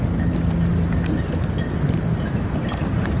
Un matin dans le Finistère sud.